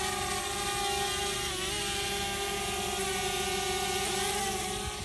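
Small quadcopter drone's propellers whining steadily as it lifts off and hovers, with a brief dip in pitch about one and a half seconds in.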